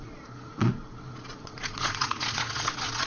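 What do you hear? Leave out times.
Two sharp clicks as a stack of cards is handled.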